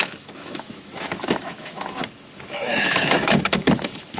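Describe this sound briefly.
Water splashing beside a plastic fishing kayak as a hooked smallmouth bass is brought alongside and landed, with scattered knocks and rattles against the hull and gear.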